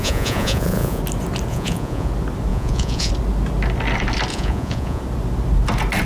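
A cat lapping spilled liquid off a hard floor: small wet clicks of the tongue coming in short irregular runs, over a low steady hum.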